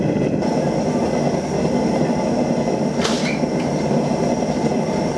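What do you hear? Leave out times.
Propane forge burner running with a steady rush as a steel bar heats.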